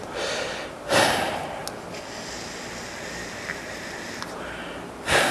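A person vaping on a dotMod dotAIO boro device with a YachtVape Pandora bridge. A faint draw through the device is followed about a second in by a sharp breath in, and a breath out of the vapour comes near the end.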